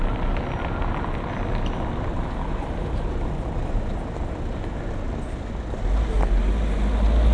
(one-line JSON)
{"title": "Berlin: Vermessungspunkt Friedel- / Pflügerstraße - Klangvermessung Kreuzkölln ::: 18.07.2012 ::: 22:52", "date": "2012-07-18 22:52:00", "latitude": "52.49", "longitude": "13.43", "altitude": "40", "timezone": "Europe/Berlin"}